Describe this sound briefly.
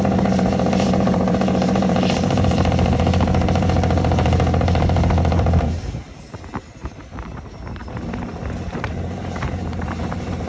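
Cat C15 inline-six diesel in a semi tractor running loud through straight-piped twin stacks, holding a steady pull.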